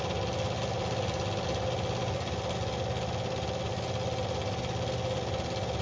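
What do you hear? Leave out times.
A steady mechanical whir and hum with several held tones over a hiss, unchanging throughout.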